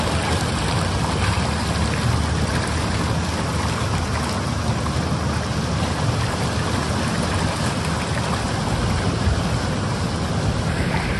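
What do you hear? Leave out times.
Steady rush of running water, such as the flow through hatchery raceways, with wind buffeting the microphone.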